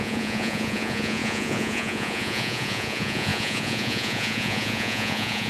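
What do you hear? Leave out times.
Tractor-driven crop thresher running steadily. It makes a continuous machine hum with a rushing noise over it as material passes through.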